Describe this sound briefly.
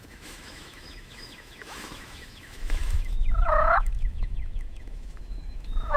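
Wild turkeys gobbling from the roost, about six gobbles.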